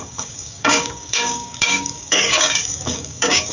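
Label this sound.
stir-frying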